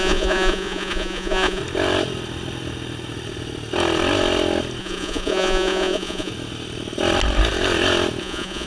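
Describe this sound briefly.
Small off-road vehicle engine running over rough ground, its revs swelling and easing in short bursts of throttle. Clattering and scraping of the machine jolting over rocks, with a few sharp knocks.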